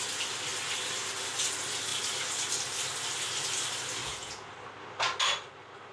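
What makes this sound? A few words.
water tap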